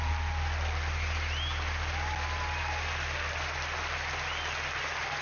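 Theatre audience applauding, with a few cheers rising above the clapping, over a low hum that fades out about five seconds in.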